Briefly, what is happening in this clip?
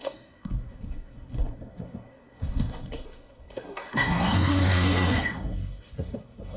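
Several knocks and scrapes.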